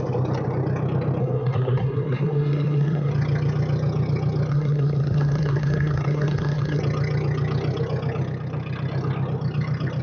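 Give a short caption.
Ford 8N tractor's four-cylinder flathead engine running steadily at low speed as the tractor drives across grass towing a small loaded trailer.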